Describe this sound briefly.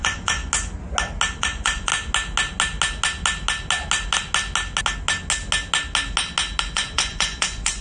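Small hammer tapping rapidly on the brass pin of a horn-handled pocket knife set on a metal block, peening the pin over to rivet the handle.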